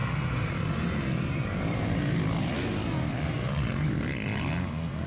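Motocross bike engines revving hard at racing speed, their pitch rising and falling with the throttle.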